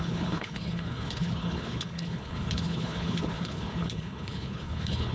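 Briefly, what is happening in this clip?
Sumitomo SH210 excavator's diesel engine running steadily.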